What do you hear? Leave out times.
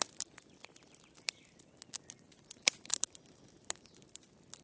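Wood log fire crackling.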